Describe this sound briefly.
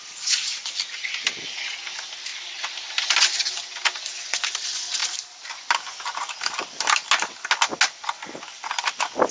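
Plastic front bumper cover of a Subaru Crosstrek being pushed and snapped onto its clips: scattered clicks, taps and light plastic rattles, with a few louder clusters of clicks.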